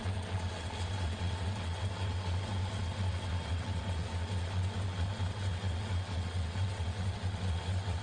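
EMD SD40-2 diesel locomotive's turbocharged two-stroke V16 engine working steadily as it cruises, heard alongside with a strong low drone and a faint high whine, mixed with wind and road noise from the pacing vehicle.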